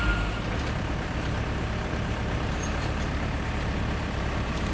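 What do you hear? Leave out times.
A compact heavy-equipment engine runs steadily while a reversing alarm beeps in three spells.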